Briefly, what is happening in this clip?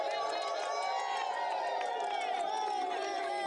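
A crowd of voices, many of them women's, singing out together in long, overlapping held notes.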